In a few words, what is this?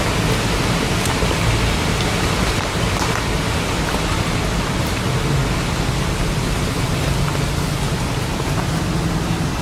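car interior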